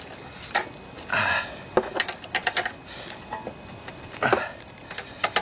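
Ratchet wrench clicking in short runs, with scattered metal clinks, as loose cylinder head bolts on a Briggs and Stratton lawnmower engine are snugged down.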